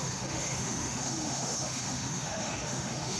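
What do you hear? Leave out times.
A fired-up steam locomotive giving a steady hiss and rumble.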